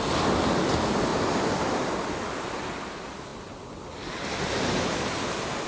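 A rushing noise that swells about half a second in, ebbs, then swells again about four and a half seconds in.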